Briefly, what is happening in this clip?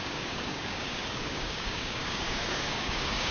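Swollen Cauvery River floodwater rushing and surging across a road, a steady rushing noise.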